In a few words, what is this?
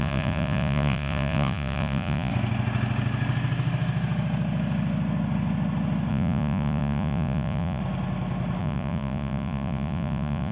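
motorcycle engine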